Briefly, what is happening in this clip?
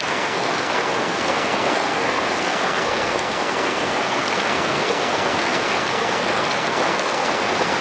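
Shallow river rapids: water rushing and splashing over stones close to the microphone, a steady, unbroken rush.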